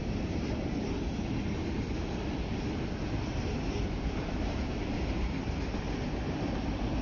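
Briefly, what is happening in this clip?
Freight cars of a Union Pacific manifest train rolling past, a steady, loud sound of steel wheels on rail.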